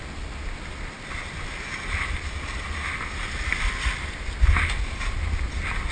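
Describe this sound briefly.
Low rumble of wind buffeting the microphone.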